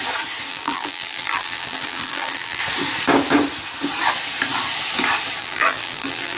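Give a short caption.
A steel ladle stirring and scraping a sizzling carrot, pea and potato curry in a kadhai. Steady sizzling runs under frequent clinks and knocks of the ladle against the pan.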